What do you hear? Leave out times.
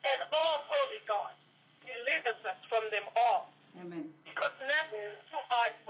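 A person talking in continuous phrases, sounding thin and narrow as if heard over a telephone line.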